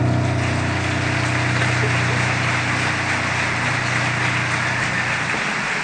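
The last sustained piano chord dies away as the sound fades out, its low notes cutting off near the end, under a faint, even hiss.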